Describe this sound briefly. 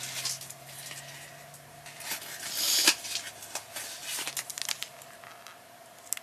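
Small plastic and paper packets crinkling and rustling as they are handled, in short irregular bursts with light clicks, while a faint steady low hum runs under the first part.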